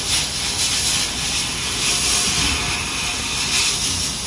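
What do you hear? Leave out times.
Sandblast gun in a blast cabinet blasting a rusty hammer.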